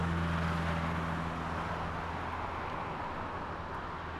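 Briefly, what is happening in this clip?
Jet engines of a Boeing 747-400 freighter running as it rolls on the runway.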